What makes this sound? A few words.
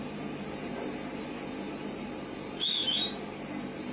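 human voice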